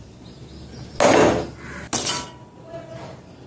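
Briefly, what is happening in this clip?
Aluminium drink cans set down on a tabletop.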